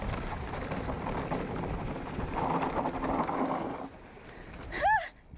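Wind buffeting the microphone and the tyres of a Specialized Stumpjumper EVO mountain bike rolling fast over a dry, loose dirt trail. The rushing drops away about four seconds in, and just after five seconds a short vocal 'whoa' rises and falls in pitch.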